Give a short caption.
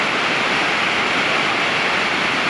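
Huge waterfall.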